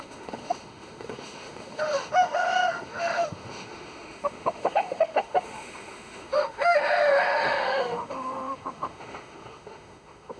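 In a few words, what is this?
rooster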